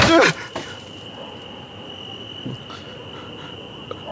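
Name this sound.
voice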